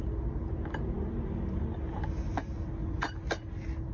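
Boiled balut duck eggshells being cracked and tapped against a ceramic plate: about five sharp, separate clicks, over a steady low rumble and a faint hum.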